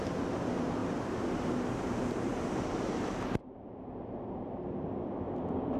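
Rubber-tyred MR-73 metro train running, a loud steady rush and rumble heard from inside the car. The sound breaks off abruptly about halfway through and again near the end, each time swelling back up with a faint steady motor whine.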